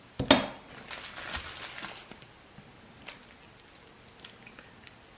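Small items from a survival kit being handled on a table: one sharp clack about half a second in, then about a second of crinkling packaging, then a few faint clicks as the pieces are turned over.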